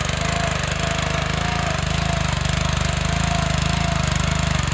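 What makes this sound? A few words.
tiller engine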